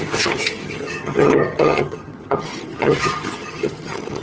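Metal suspension parts clanking and scraping as a car's front steering knuckle and ball joint are worked by hand, with several sharp knocks, some ringing briefly.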